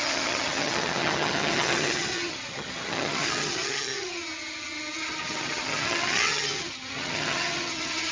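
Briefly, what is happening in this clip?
Hubsan H501SS quadcopter's brushless motors and propellers whining, heard through the onboard camera with wind rushing over the microphone.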